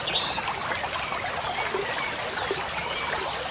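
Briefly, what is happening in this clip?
Steady rushing noise like running water.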